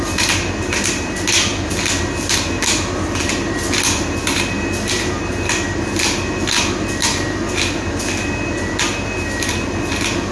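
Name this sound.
pepper mill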